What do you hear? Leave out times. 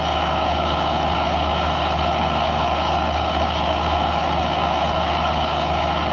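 Rooftop package air-conditioning unit running steadily: a continuous hum of the condenser fan and compressor, with air blowing through the condenser coil. The unit, just repaired, is running normally and cooling well.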